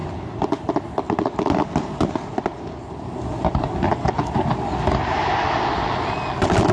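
Fireworks display: a rapid run of sharp cracks and bangs as shells burst, then a rising hiss, then a cluster of loud bangs about six and a half seconds in.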